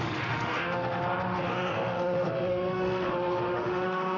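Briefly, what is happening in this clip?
Sport compact race cars' engines running on a dirt track.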